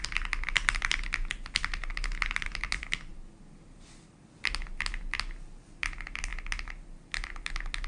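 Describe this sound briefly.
Typing on an Akko ACR Pro Alice Plus mechanical keyboard with an aluminum plate, plate foam and tempest tape mod.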